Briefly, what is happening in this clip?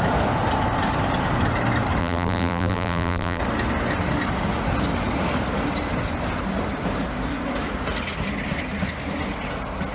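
Class 47 diesel locomotive 47815.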